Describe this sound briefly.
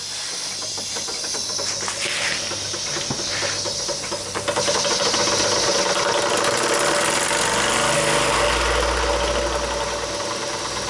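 Jensen Model 70 model steam engine running under steam.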